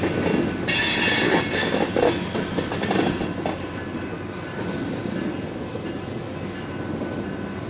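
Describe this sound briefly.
Diesel switch locomotive's air horn sounding the grade-crossing signal in a chord of several tones.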